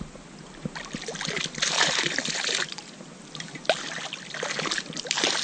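Shallow river water splashing and sloshing as a hand reaches in and pulls a baseball bat up from the bottom, with water trickling and dripping off it. The splashing swells about one and a half seconds in and again in the last two seconds.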